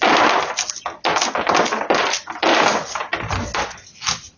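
Dried maize being shelled by hand by rubbing one corn cob against another: about six dry rasping scrapes, with kernels clicking as they fall onto a woven bamboo tray.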